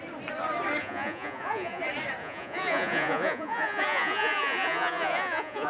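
Several people talking over one another in indistinct chatter, with higher-pitched voices in the second half.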